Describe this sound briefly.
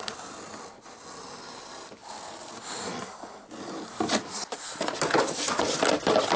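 Utility knife cutting a cardboard template along a metal straightedge.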